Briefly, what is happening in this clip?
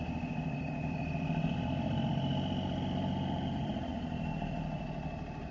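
The 1992 Freightliner FLD120's Cummins N14 six-cylinder diesel engine running steadily, with a thin whine that slowly rises and falls in pitch.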